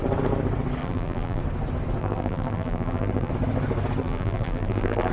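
Street traffic: a steady low engine rumble from passing or idling vehicles.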